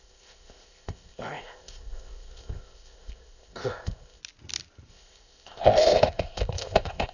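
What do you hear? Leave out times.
Hatchet chopping dead branches: a handful of separate sharp knocks and cracks of wood.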